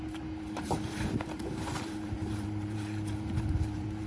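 Rear-loader garbage truck running with a steady hum, a lower steady tone joining about two seconds in. Bulk trash being thrown into the hopper gives scattered knocks and thuds.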